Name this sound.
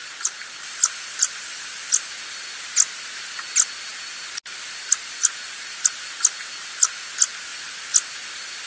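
bat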